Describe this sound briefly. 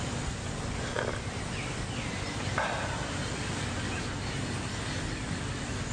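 Steady rushing of a river flowing over rocks.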